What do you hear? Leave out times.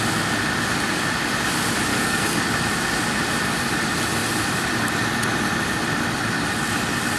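Steady outdoor background noise: a constant low hum and hiss that does not change, with a few faint clicks.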